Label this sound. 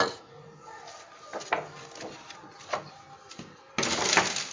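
spray can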